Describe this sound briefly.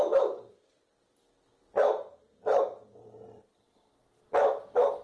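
A pit bull–shar pei mix dog barking, seven loud barks in three quick groups.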